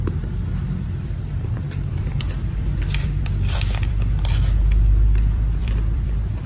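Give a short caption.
Kraft-paper drip-coffee pouch being torn open and the paper filter bag handled.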